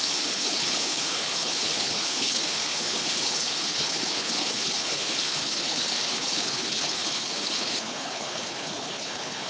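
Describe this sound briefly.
Whole frogs sizzling on a fire-heated flat stone: a steady hiss of cooking, changing tone suddenly a few times.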